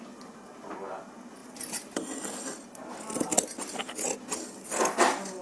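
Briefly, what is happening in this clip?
Scissors cutting through cotton shirt fabric.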